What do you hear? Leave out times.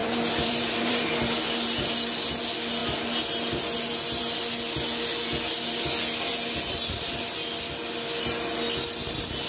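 A grinder running continuously: a steady motor hum with grinding noise over it.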